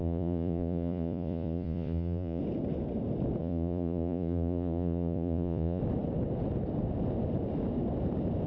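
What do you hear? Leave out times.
Loud, steady wind rush hitting an action camera's microphone during a fast ski descent, mixed with skis running over packed snow.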